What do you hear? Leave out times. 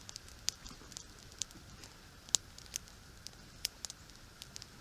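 Small kindling fire of dry twigs and pine needles crackling, with frequent sharp, irregular pops.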